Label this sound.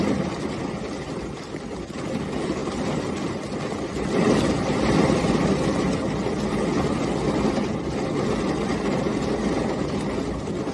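rain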